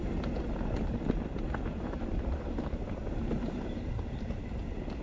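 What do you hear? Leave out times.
Mountain bike being ridden over a rough trail: steady rolling tyre noise with a low rumble, broken by frequent sharp clicks and rattles from the bike.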